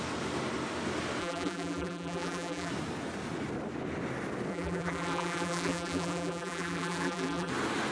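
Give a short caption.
Fishing charter boat running at speed: loud, steady wind blasting the microphone and water rushing along the hull, over a low, even engine drone.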